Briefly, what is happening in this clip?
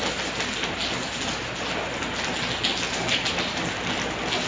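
Steady rain falling, a continuous hiss of many small drop taps.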